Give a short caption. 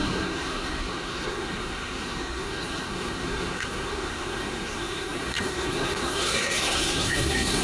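DJI Spark quadcopter's propellers humming at a steady high pitch as it flies in and hovers close by while returning home to land.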